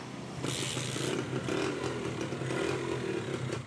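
Kawasaki Ninja 150 R's two-stroke single-cylinder engine running just after a kick start. A brief clattering burst comes about half a second in, then it runs steadily and a little louder.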